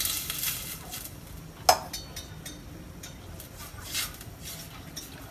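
Liquid poured from a small metal cup into a stainless steel pot, splashing for about a second. A sharp metal clink about one and a half seconds in, then chopsticks stirring in the pot with light scattered taps.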